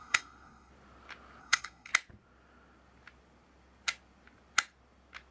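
Light, irregular clicks and taps of a Smith & Wesson Shield 9mm Performance Center pistol being handled: the slide is pressed and wiggled to check its play against the barrel hood.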